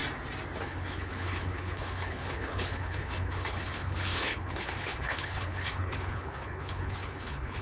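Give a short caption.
Wood fire crackling in a homemade pizza oven: irregular small pops and clicks.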